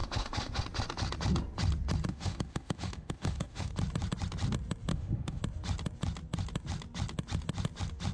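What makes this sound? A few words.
airsoft gun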